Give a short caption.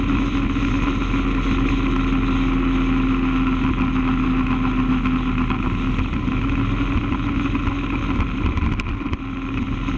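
A vehicle's engine running at a steady cruise: a constant hum that drifts slightly up and down in pitch, over steady road noise.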